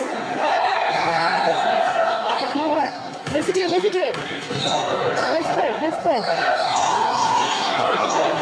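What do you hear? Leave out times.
A basketball bouncing on a hardwood gym floor, with many short thuds, over a steady mix of indistinct voices from players and onlookers echoing in a large gym hall.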